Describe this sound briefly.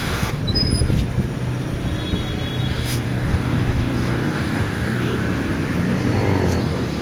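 Road traffic: motor vehicles and motorbikes running past in a steady rumble, with indistinct voices.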